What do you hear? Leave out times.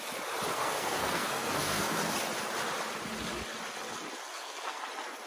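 Wind buffeting a phone microphone held out of a moving vehicle's side window, mixed with the rush of tyres through wet mud and puddles.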